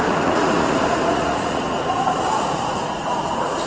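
JR West 321-series electric commuter train pulling out of the station: a steady run of wheel and track noise with a faint motor whine rising in pitch as it gathers speed. The sound eases a little as the train draws away.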